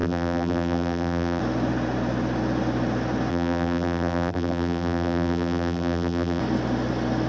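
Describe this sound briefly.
Steady low mechanical hum with a constant pitched drone and no change in level.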